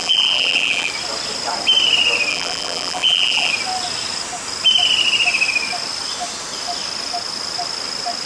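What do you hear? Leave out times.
Outdoor insect chorus.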